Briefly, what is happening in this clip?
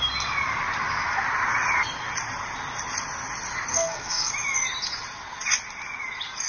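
Several songbirds singing and chirping together over a steady background hiss: many short whistles and chirps, some rising or falling.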